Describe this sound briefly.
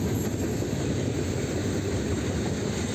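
Freight cars (tank cars and covered hoppers) rolling past at steady speed: a continuous rumble and rattle of steel wheels on rail.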